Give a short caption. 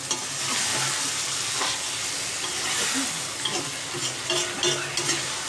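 Chicken and potato curry sizzling in a hot iron kadai as water is poured in.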